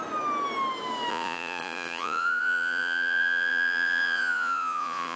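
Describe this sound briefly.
Helicopter flying overhead with a steady rotor and engine drone.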